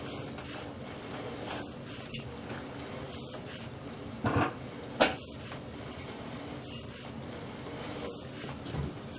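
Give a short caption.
Sewer inspection camera's push cable being pulled back out of the line, a steady rushing noise broken by scattered clicks and clattering knocks.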